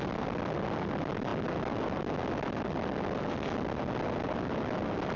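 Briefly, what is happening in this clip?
Steady wind noise buffeting a handlebar-mounted camera's microphone at road speed, mixed with the running note of a Suzuki GSX 750 F Katana's inline four-cylinder engine, with no clear changes in revs.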